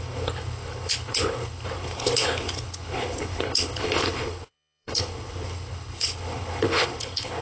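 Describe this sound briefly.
Heritage Rough Rider .22 single-action revolver being loaded and unloaded by hand through the loading gate.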